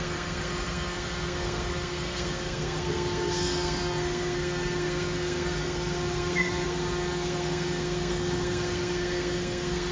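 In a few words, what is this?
CNC machine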